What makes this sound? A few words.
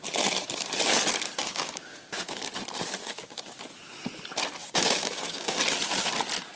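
tissue paper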